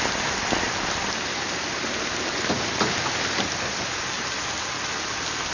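Steady rain falling, with a few scattered drips standing out.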